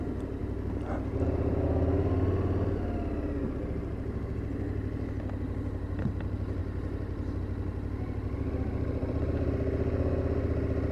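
KTM 1290 Super Adventure's V-twin engine running at low road speed, its pitch rising and falling gently. A single short click comes about six seconds in.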